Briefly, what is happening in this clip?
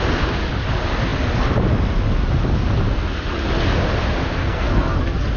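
Gulf of Mexico surf washing onto the beach, under a steady wind rumble on the microphone.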